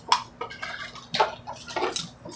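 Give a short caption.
Blue crabs being eaten by hand: irregular cracking and snapping of crab shells and picking at the meat, with mouth sounds of eating.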